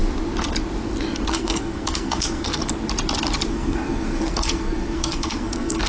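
Typing on a computer keyboard: scattered key clicks in short runs, over a faint steady hum.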